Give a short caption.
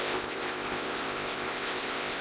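Vacuum cleaner hose nozzle sucking up a heap of sequins and confetti from a hard floor: loud steady suction with the pieces crackling and rattling up the hose.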